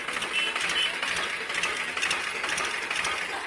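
Powertrac tractor's diesel engine running with a rapid, even clatter as it pulls a stuck Eicher truck out of a field.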